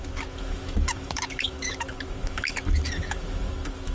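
Computer keyboard and mouse clicks: scattered, irregular short clicks over a steady low electrical hum.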